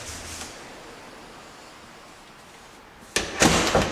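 A louvered closet door knocking and rattling as it is moved by hand: two sharp, loud knocks close together near the end, after a stretch of low room noise.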